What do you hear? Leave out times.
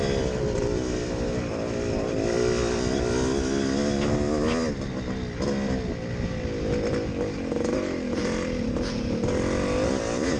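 Yamaha YZ465G's two-stroke single-cylinder engine at race pace, heard from on board the bike, revving up and dropping back again and again as the rider works the throttle and gears.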